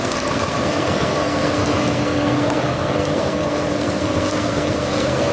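A boat engine running with a steady drone, over a background hiss.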